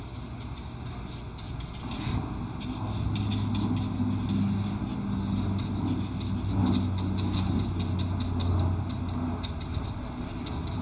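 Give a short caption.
Small paintbrush stroking and dabbing across watercolour paper, with faint, irregular scratchy strokes.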